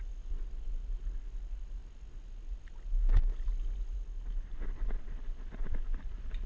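Steady low wind rumble on the microphone, with one sharp knock about three seconds in and a few light clicks after it.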